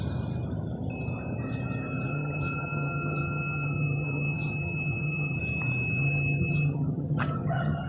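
A rooster crowing, with small birds chirping and a steady low hum underneath. A long, steady high-pitched tone holds for about six seconds through the middle, and a single click comes a little past halfway.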